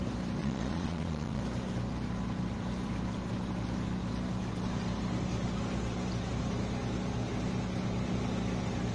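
Engine of a wooden motor boat running steadily, an even low drone that does not change in pitch or level, with water washing past the hull.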